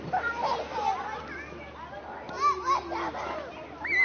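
Outdoor swimming pool crowd ambience: many children's voices shouting and calling over one another. Two louder shouts come close together about three seconds in.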